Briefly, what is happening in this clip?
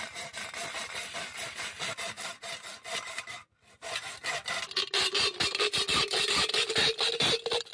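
Hacksaw cutting through an aluminium spray can.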